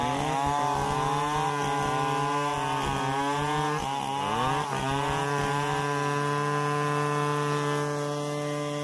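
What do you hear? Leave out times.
Stihl 070 two-stroke chainsaw cutting lengthwise through a hard Acacia mangium log, its engine note wavering under load.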